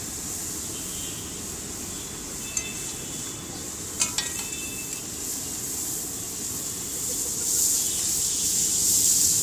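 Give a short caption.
A few sharp taps as eggs are cracked on a large iron tawa.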